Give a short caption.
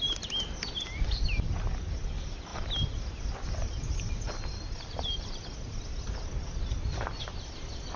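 Open-air ambience: a steady low wind rumble on the microphone, small birds chirping now and then, a steady high insect buzz, and footsteps on gravel.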